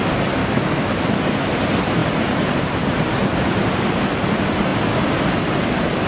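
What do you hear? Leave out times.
Swollen, muddy floodwater rushing in a river in spate, a steady hiss of water noise.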